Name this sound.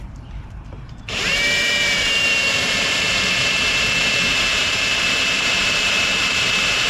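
cordless drill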